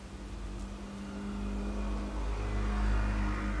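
A quiet, steady low rumble with a faint hum that slowly grows louder from about one and a half seconds in.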